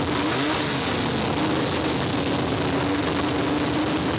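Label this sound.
drag car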